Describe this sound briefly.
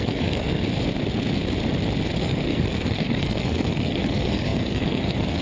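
Steady drone of a Cessna 172's engine and propeller in cruise flight, heard on a camera mounted outside under the wing with air rushing over it.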